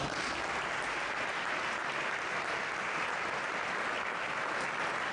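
Audience applauding: the clapping breaks out at once and holds steady.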